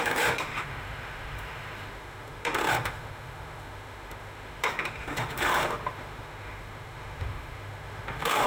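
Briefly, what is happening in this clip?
Spoon clinking and scraping as red pasta sauce is ladled over meatballs in a foil tray.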